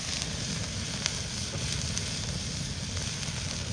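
Chicken sizzling on a wire-mesh grill over an open wood fire: a steady hiss with a few sharp crackles from the burning wood.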